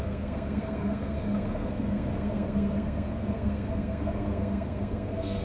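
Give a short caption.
Inside a passenger train running at speed: a steady low rumble of wheels on track.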